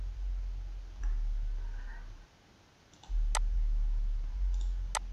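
Two sharp computer mouse clicks about a second and a half apart, over a low steady hum that drops out for about a second midway.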